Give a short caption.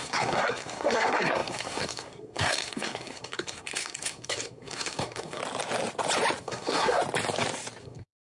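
Hands packing a soft insulated lunch bag.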